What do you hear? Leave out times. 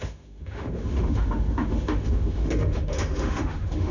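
Clicks and knocks as a wheeled shopping trolley bag is handled and taken out through a door.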